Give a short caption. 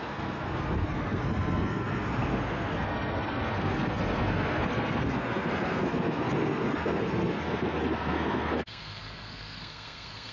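Outdoor street ambience.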